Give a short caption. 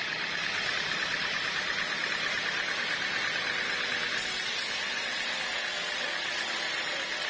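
Band sawmill running, its blade cutting lengthwise through a squared teak beam with a steady sawing noise.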